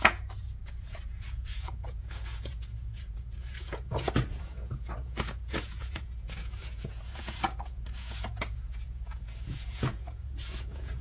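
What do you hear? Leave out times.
A deck of index cards being shuffled and handled by hand: irregular flicks, taps and slides of card stock, with several cards falling loose onto the spread on the table. A steady low hum sits underneath.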